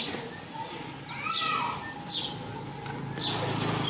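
Short, high-pitched animal chirps, each falling quickly in pitch, coming a few times about a second apart, over a faint low hum.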